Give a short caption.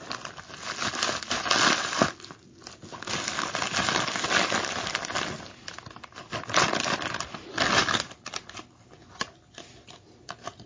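Plastic bubble wrap being pulled apart and unwrapped by hand.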